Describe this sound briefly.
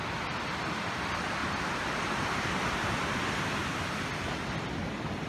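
Ocean surf washing onto a sandy beach.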